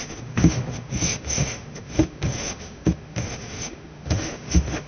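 Hands squeezing, pressing and crumbling kinetic sand on a tabletop: a run of irregular soft crunchy rustles with light pats, about a dozen in all.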